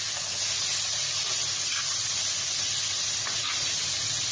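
Keema (minced meat) with freshly added chopped tomato, onion and green chillies sizzling as it fries in oil in a wok, while a spatula stirs through it, with a few light knocks against the pan.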